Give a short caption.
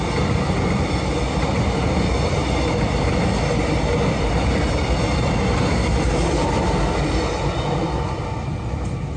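Diesel-hauled passenger train passing close by.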